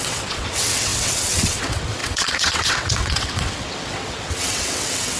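Aerosol spray-paint can hissing in short bursts as a bicycle is spray-painted, with a run of sharp clicks in the middle.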